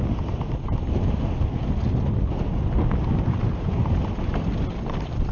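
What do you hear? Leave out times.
Heavy wind buffeting a helmet-mounted camera's microphone as a mountain bike descends at speed over a rough, rocky trail, with scattered short clicks and rattles from the ride.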